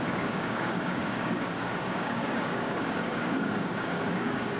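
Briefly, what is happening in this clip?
SY-HD38 automatic square-bottom paper bag making machine running: a loud, steady, dense mechanical noise with no break.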